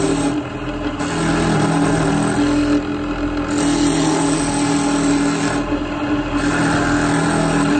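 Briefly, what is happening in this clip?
Wood lathe running with a steady motor hum while a narrow gouge cuts a spinning pen blank on a pen mandrel.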